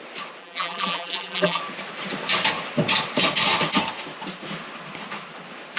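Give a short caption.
Irregular clicks and light knocks of the fuel pump and sender unit's halves being handled and fitted back together.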